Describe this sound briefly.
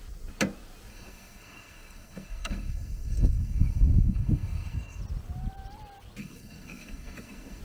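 Hands working at the fuse box and wiring in a van's engine bay.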